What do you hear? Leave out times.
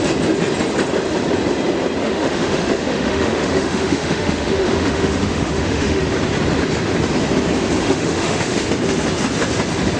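Freight train passing at speed: the steady rumble of its cars and the clatter of steel wheels on the rails, with a steady mid-pitched tone running through it.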